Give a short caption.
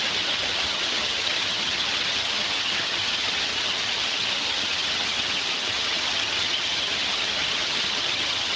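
Steady heavy rain mixed with small hail, an even hiss of drops and pellets falling on a lawn and concrete paving, unchanging throughout.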